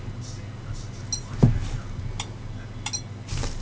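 A few faint, sharp clicks, three of them spread over the second half, from crocodile-clip test leads being handled and clipped onto a small capacitor's legs, over a low steady hum.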